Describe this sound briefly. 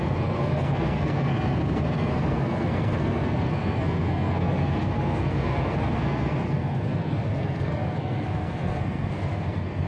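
The Cummins ISL9 diesel of a NABI 40-SFW transit bus with a ZF Ecolife automatic transmission, heard from inside the bus while it runs. The low engine drone swells and eases several times.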